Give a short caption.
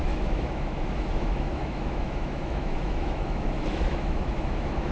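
Interior of an ADL Dart SLF single-deck bus under way: its engine and drivetrain run steadily under load with road noise.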